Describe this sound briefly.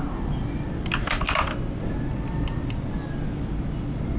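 Typing on a computer keyboard in quick runs of keystrokes.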